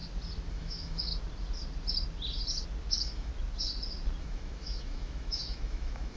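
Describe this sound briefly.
Small birds chirping: short, high chirps repeating irregularly.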